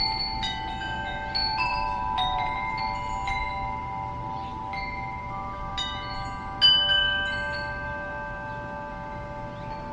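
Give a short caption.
Wind chime ringing: clusters of struck metallic notes that ring on and overlap.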